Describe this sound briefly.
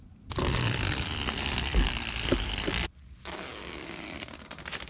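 Duct tape crinkling and rustling as a long strip of it is twisted into cordage, over a low rumble with a few knocks.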